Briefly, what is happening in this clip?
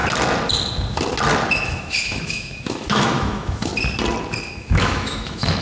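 Squash rally: the ball smacking off the rackets and the court walls again and again at an irregular pace, with short high squeaks of the players' shoes on the court floor.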